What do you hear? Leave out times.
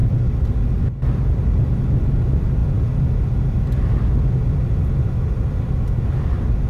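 Road noise inside a moving car: a steady low rumble of engine and tyres, with two brief dropouts in the sound.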